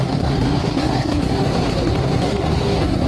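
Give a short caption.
Scania 142's 14-litre V8 diesel running steadily under way, heard from inside the cab. A faint high whine slowly drifts lower.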